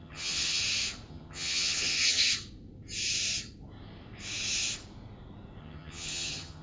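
An owl giving five harsh, hissing screeches, each about half a second to a second long, with the last one fainter, over a steady low rumble.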